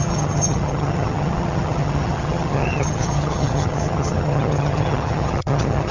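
Steady low outdoor background rumble, with a faint short chirp about two and a half seconds in. The sound cuts out for an instant near the end.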